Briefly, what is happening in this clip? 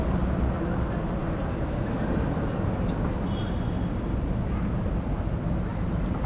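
City street traffic.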